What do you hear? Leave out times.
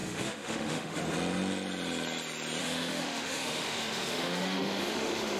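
Land Rover Defender 90's engine revving hard off-road, its pitch rising and falling again and again as the driver works the throttle, with the wheels churning through deep mud.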